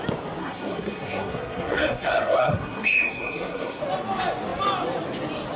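Referee's whistle, one short, steady blast about halfway through, the loudest sound, trailing off briefly. Just before it come loud shouts, over a background of distant voices.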